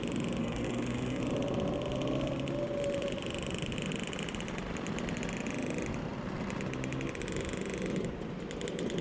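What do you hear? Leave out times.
Motor scooter engine running under way, mixed with wind and road noise.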